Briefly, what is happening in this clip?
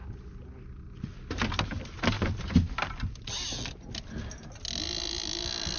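Knocks and thumps of quick footsteps and gear on a fishing boat's deck as a bent rod is grabbed.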